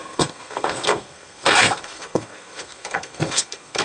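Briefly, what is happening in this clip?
Irregular footsteps, knocks and clicks as a man moves about a log cabin's plank floor and doorway.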